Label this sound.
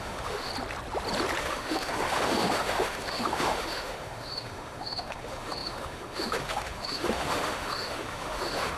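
surf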